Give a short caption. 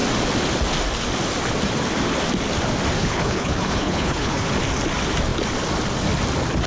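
Rushing whitewater of a river rapid around a kayak, with wind buffeting the microphone.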